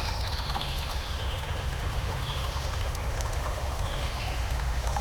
Atkociskes, Lithuania, after the rain
Atkočiškės, Lithuania, 1 July 2017